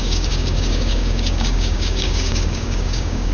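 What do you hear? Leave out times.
Small bristle brush stroking and dabbing black liquid onto a thin metal lock plate: a run of light, scratchy brushing strokes over a steady low hum.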